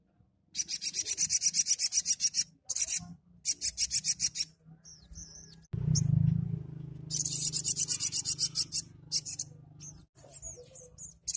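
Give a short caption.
Sogon (sogok ontong), a small caged songbird, singing in bursts of very high, rapid rasping trills with short chips between.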